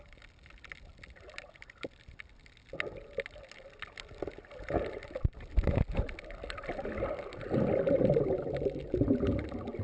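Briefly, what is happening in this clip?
Muffled water noise heard underwater: irregular gurgling and bubbling with scattered clicks and knocks.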